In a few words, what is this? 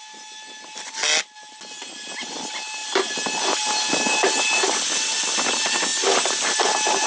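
impact driver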